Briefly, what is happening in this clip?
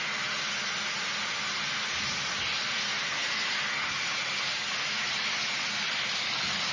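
Philips FC8474 1800 W bagless cylinder vacuum cleaner running at full suction, a loud, steady rush of motor and air through the open hose wand.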